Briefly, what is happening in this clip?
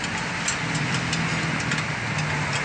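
Truck diesel engine running with a steady low rumble that swells slightly a couple of times, with scattered faint metallic ticks.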